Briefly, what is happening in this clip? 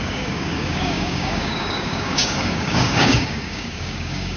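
Road traffic: a steady low engine rumble.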